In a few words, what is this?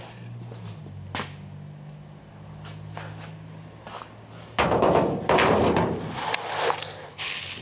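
handling noise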